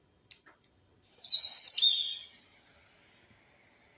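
A bird chirping: a quick run of high whistled notes with fast pitch slides, starting about one and a half seconds in and lasting about a second, after a faint click.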